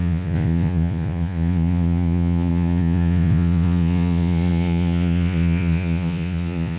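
A motor vehicle's engine running with a steady low hum. It grows louder to a peak about halfway through, then fades, as a vehicle passing by would.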